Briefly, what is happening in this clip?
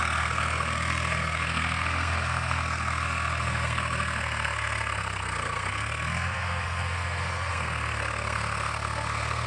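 Diesel tractor fitted with iron cage wheels, its engine running steadily while working in flooded mud.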